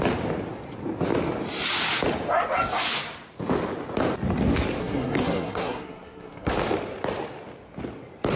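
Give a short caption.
Diwali firecrackers going off: scattered sharp cracks and bangs.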